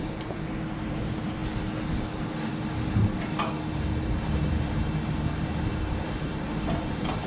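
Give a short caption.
Scattered metallic clinks and knocks from handling a chain hoist and a steel front-end loader frame, over a steady hum with a faint held tone.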